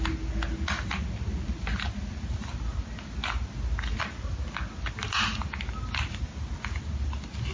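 Plastic layers of a 2x2 Rubik's cube being turned by hand: a run of irregular clicks and clacks, the loudest about five seconds in.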